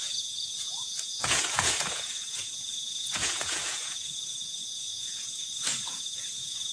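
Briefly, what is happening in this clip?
A chorus of night insects chirring steadily in high, even tones throughout. A few short noises break in.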